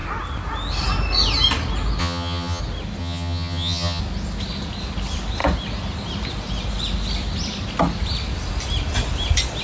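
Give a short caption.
Small birds chirping and calling over a steady outdoor background.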